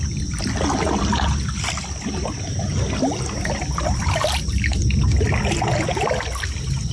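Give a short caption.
Water splashing and sloshing, with scattered knocks and a low rumble from movement through the water.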